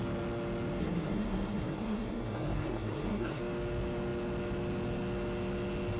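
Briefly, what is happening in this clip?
Cabin sound of a Fokker 70 jetliner's rear-mounted Rolls-Royce Tay turbofans at takeoff power during the takeoff roll and liftoff.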